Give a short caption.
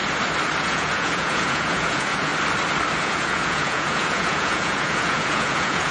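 Heavy rain falling steadily on open swamp water and a wooden dock: an even, unbroken hiss.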